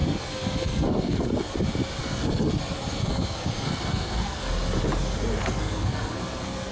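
Steady outdoor background noise with uneven low rumbling and handling noise from a handheld microphone being carried around a parked car. The car's engine is not running.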